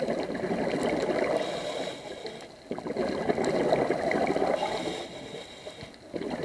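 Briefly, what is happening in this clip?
A scuba diver's regulator heard underwater.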